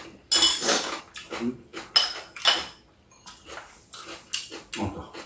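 Chopsticks and a spoon clinking as they are set down on ceramic dishes, then ceramic bowls knocking lightly as they are picked up. Several sharp clinks with a short ring, the loudest about half a second in.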